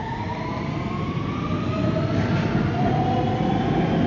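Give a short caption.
New York City subway Q train of R160 cars accelerating out of the station.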